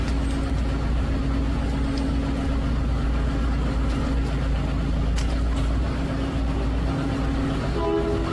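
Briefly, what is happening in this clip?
A heavy vehicle engine runs with a deep, steady rumble.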